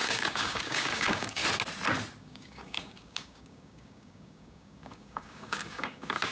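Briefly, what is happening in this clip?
Kraft paper envelopes and packing paper rustling and crinkling as they are handled and folded, with scattered taps and clicks and a couple of quieter pauses.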